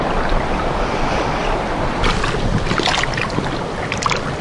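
Soft water sounds: light splashing and dripping, with a cluster of small sharp splashes in the second half, as a small smallmouth bass is released back into the lake.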